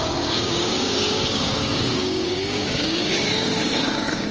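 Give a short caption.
Drift car engines revving hard through a corner, the pitch repeatedly rising and falling as the throttle is worked, over loud tyre noise and squeal from the sliding tyres.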